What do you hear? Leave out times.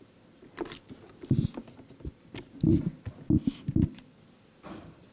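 Scattered small clicks and knocks.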